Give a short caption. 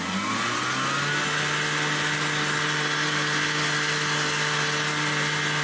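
Electric stand mixer with a wire whisk running steadily.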